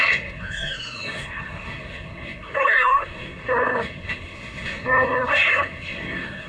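Kittens mewing: about half a dozen short, high-pitched calls that rise and fall, one after another with brief gaps.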